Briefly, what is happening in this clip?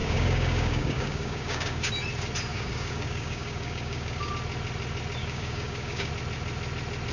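Heavy diesel engine of earthmoving machinery running under changing load.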